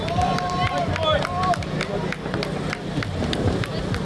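Players' shoes and the ball on an outdoor basketball court: a string of sharp, irregular taps and footfalls, over a steady low hum.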